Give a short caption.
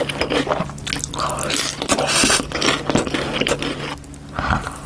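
Close-miked ASMR eating: crispy fried food coated in cheese sauce being bitten and chewed with loud, irregular crunches and wet mouth sounds. It goes on without pause.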